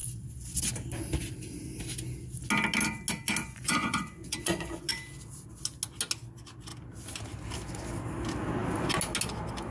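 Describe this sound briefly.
Hand tools working on a transmission mount bolt: a ratchet and socket extension clicking.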